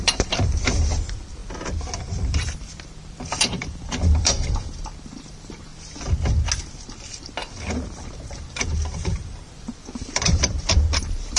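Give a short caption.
Wheel-spacer nuts being tightened on a drum-brake hub with a long-handled socket wrench: repeated bursts of metallic clicking and clinking with dull knocks.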